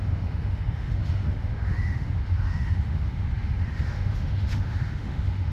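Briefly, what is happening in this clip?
Bird calls, crows among them, scattered over a steady low rumble, with a couple of short high chirps.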